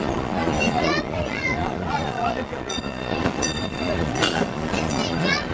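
Passenger cars of a narrow-gauge park railroad rolling along the track: a steady rumble with wheel clatter, riders' voices over it, and a high steady tone for about a second near the middle.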